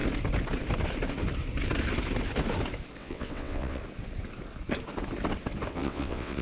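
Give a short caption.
Mountain bike riding over a rocky, gravelly trail: tyres crunching and clattering over rock and loose stones, the bike rattling with the bumps, over a steady rush of wind noise.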